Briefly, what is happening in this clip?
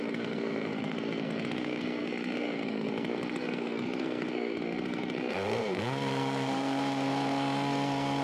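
Two-stroke chainsaw cutting through tulip poplar logs.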